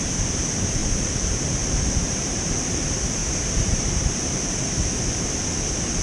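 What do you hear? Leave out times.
Wind buffeting an outdoor camera microphone, a gusty low rumble over a steady rushing noise, with a constant high-pitched hiss.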